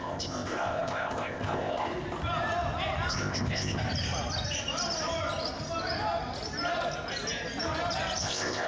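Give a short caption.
A basketball being dribbled and bounced on the hardwood floor of a school gymnasium during a game, mixed with players' and spectators' voices calling out across the court.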